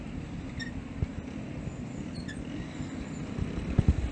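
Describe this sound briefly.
Wind buffeting the microphone of a chest-mounted action camera on a moving mountain bike, over the rumble of tyres and nearby motorcycle traffic on the street.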